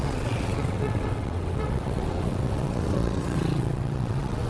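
Honda Genio scooter riding through town traffic: a steady engine and road noise with wind on the microphone and other vehicles passing.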